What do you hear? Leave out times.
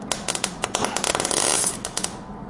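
Welder tack-welding a sheet-steel rocker panel onto a truck cab: three bursts of crackling.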